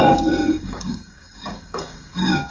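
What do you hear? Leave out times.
A spatula stirring pigeon-pea curry in a pan and scraping the pan.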